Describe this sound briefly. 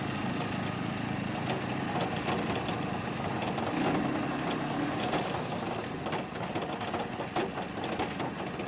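Pasquali SB30 two-wheel tractor's engine running steadily under way.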